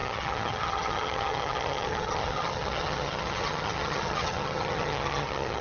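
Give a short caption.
Six-cylinder diesel tractor engines working steadily under load while ploughing.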